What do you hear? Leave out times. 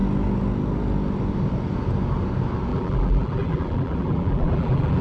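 Steady rumbling wind on the microphone and street traffic heard from a moving electric bike.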